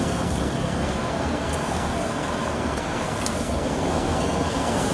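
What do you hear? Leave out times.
Steady roar of a gas wok burner running at full flame, with cooking noise from the wok. A few sharp metallic clinks, a ladle touching the wok, come through now and then.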